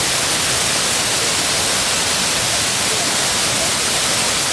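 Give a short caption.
Kapuzbaşı waterfall: a steady, loud rush of falling water, a hiss spread evenly from low to high pitch.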